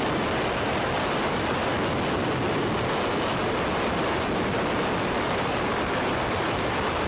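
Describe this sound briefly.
Skydiving freefall wind rushing over the microphone: a loud, steady wind noise with no change throughout.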